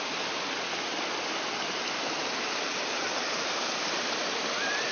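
Small spring-fed stream and cascade of water rushing and splashing over rocks: a steady, even rush with no let-up.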